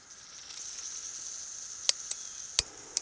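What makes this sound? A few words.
camping stove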